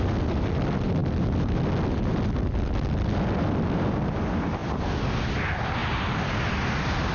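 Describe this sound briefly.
Skydiving freefall: loud, steady wind noise buffeting the jumper's camera microphone.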